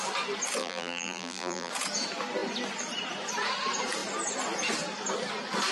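Forest ambience: faint, high, short chirps of small birds, with a few sharp clicks or rustles.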